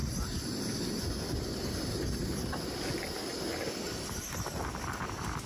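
Wind buffeting the microphone: a loud, uneven low rumble that rises and falls without any rhythm.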